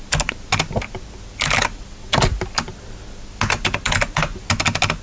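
Typing on a computer keyboard: irregular keystrokes in small clusters with short pauses between them.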